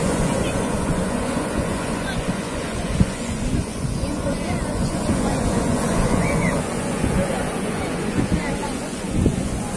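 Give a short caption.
Sea surf breaking and washing up onto a sandy beach: a steady rush of waves.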